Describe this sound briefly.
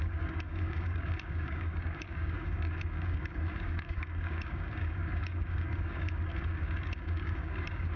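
Bicycle riding along a paved path, heard through a GoPro Hero 2 clamped to the seat post: a loud, steady low rumble of wind and road vibration, with frequent small clicks and knocks.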